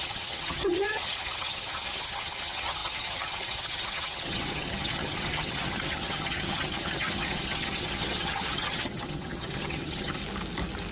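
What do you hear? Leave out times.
Chicken wings deep-frying in hot vegetable oil in a pan: a steady sizzle with scattered small pops.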